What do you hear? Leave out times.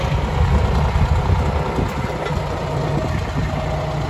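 Engine of a John Deere backhoe loader running, its level rising and falling as the operator works the loader and moves the machine, with a few sharper peaks along the way.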